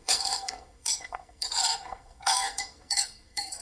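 A spoon scraping and clinking against cookware in about six short strokes as diced raw carrot is added to a tomato sauce.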